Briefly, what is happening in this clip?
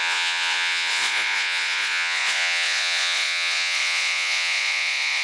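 Handheld power scraper with a flat blade running steadily and rattling as it scrapes barnacles off a boat's sterndrive.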